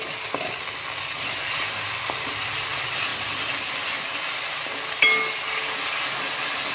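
Ginger, garlic and shallot paste with curry leaves sizzling in coconut oil in an aluminium kadai, frying until it browns. A wooden spatula stirs and scrapes it against the pan with a few light taps, and there is a brief louder sound about four and a half seconds in.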